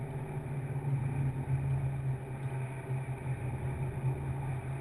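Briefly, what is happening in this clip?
2013 Ford Focus ST's turbocharged 2.0 EcoBoost four-cylinder, breathing through an MRT Eco-Flow axle-back exhaust and heard from inside the cabin with the Sound Symposer off. It accelerates through the gears.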